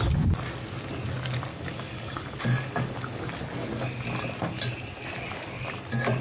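Slotted spatula stirring pieces of mutton through a bubbling, thin yogurt gravy in a pan, with a soft knock against the pan near the start and scattered scrapes after it. Under it runs a steady low hum.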